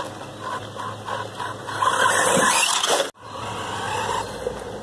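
Small 1/12-scale two-wheel-drive RC truck driving over a dirt track, with a louder whirring, scraping stretch lasting about a second midway that cuts off suddenly.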